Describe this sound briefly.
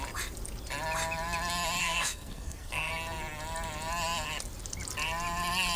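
Great crested grebe calling from its nest.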